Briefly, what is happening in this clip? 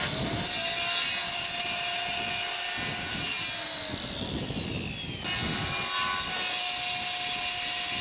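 Handheld electric power tool running in several bursts.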